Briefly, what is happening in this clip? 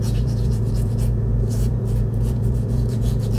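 Fingertips rubbing pre-shave cream into coarse beard stubble, a scratchy rasping of many quick strokes, over a steady low hum.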